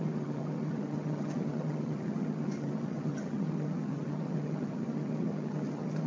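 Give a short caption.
A steady low mechanical hum, like a fan motor, under faint clicks and scrapes of a spoon in a plastic food container as someone eats.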